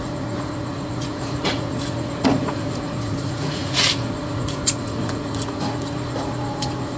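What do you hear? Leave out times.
Small knives clicking and scraping on garlic cloves as they are peeled by hand.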